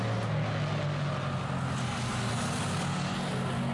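Hobby stock race cars lapping the oval, their engines a loud, steady drone, with the noise swelling for a moment about two seconds in.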